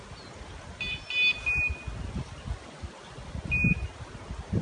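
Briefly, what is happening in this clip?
Pointing dog's beeper collar in point mode.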